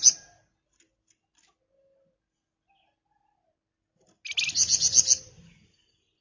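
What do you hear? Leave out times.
Caged flamboyan songbird singing its rapid rattling 'ngebren' trill.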